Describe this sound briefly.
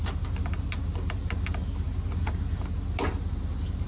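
Metal jumper-cable clamps clicking and rattling on the battery terminals as they are handled.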